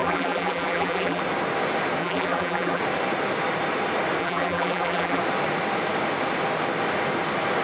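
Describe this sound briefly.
Steady drone inside an Airbus A320-214 cockpit while taxiing: the engines at idle thrust with the cockpit ventilation fans, and an even whine running through it.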